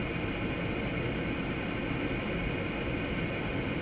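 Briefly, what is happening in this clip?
Storm-force wind blowing hard across the microphone, with waves breaking against the shoreline rocks.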